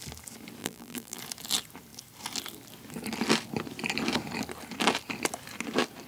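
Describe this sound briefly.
Close-miked chewing of a seasoned fried chicken drumstick's meat, pulled off the bone in one bite, with many short crunches of the crispy fried coating and wet mouth sounds.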